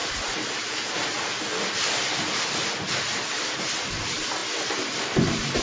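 Felt chalkboard eraser rubbing across a chalkboard in long wiping strokes, clearing chalk writing, with a couple of soft knocks near the end.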